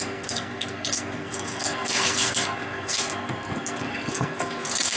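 Rustling, crinkling and light clicks of things being handled close to the microphone, coming in short irregular bursts, with a louder rustle near the end.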